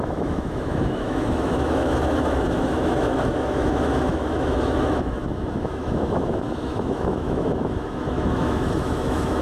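Wind buffeting the microphone over the steady rush of water along a moving ship's hull, with a constant low rumble underneath.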